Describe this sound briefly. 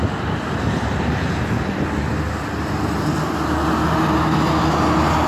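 Road traffic on wet pavement.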